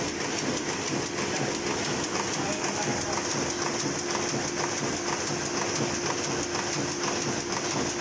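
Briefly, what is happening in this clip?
Heidelberg SORKZ two-colour sheet-fed offset press running at speed: a steady, rapid mechanical clatter from the feeder, grippers and cylinders as sheets are fed through.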